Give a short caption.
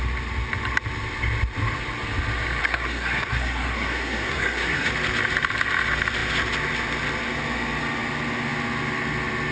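Yamaha 150 HPDI two-stroke outboard running at planing speed, with wind and rushing water around the boat.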